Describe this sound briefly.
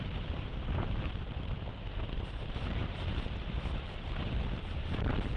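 Wind rushing over the microphone of an FPV camera on a model plane in flight, a loud steady rumble with a few brief swells, mixed with the plane's propeller noise.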